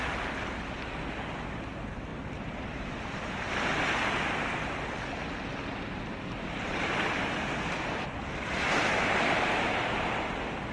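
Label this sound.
waves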